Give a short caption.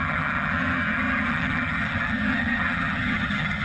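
Peugeot 106 rally car engine at full effort on a special stage, its pitch climbing and dropping again and again as it runs up through the revs, shifts and lifts for corners.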